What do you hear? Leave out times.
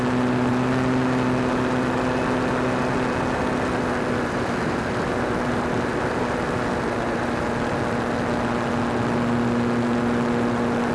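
Sig Senior RC model airplane's motor and propeller running steadily at cruise power, heard from the onboard camera with wind rushing past.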